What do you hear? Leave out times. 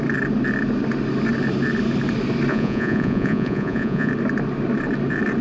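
Steady wind and rolling noise on a bicycle-mounted camera riding along an asphalt path at about 16 km/h, with a fast, uneven rattle throughout.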